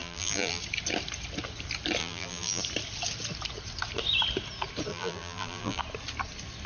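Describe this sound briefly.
Piglets eating fruit treats, chewing and crunching them and rooting in the dirt.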